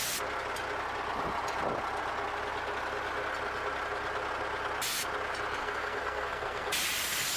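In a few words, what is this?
air blow gun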